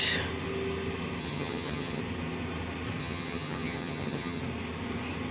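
Excavator's diesel engine running steadily, heard from inside the operator's cab. A brief hiss at the very start.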